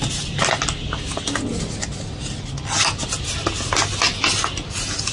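A small cardboard sticker packet being handled and torn open: paper rustling, with sharp crackles about half a second in and a cluster of them around two and a half to four seconds in.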